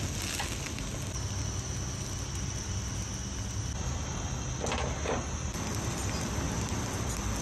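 Steady low background rumble, like outdoor ambience with distant traffic, with a few light clicks and a short scrape about five seconds in.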